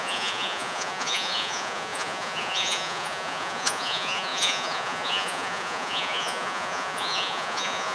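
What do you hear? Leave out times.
Small songbirds chirping and singing, many short, high calls scattered throughout, over a steady outdoor hiss.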